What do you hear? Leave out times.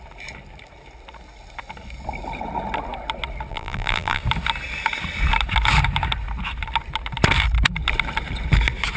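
Scuba breathing heard underwater: exhaled bubbles from a regulator rumble and gurgle past the microphone in long bursts, with quieter stretches holding short hissing inhalations.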